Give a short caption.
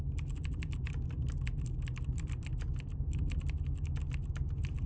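Computer keyboard being typed on: rapid, irregular key clicks that continue without a break, over a steady low rumble.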